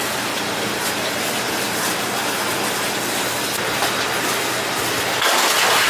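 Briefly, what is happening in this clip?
Steady background noise of a working bakery kitchen.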